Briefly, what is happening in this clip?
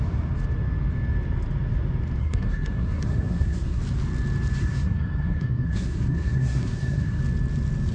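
Steady low rumble of an Airbus A330-200's cabin at the gate.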